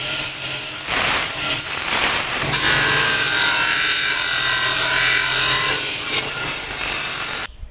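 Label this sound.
wire wheel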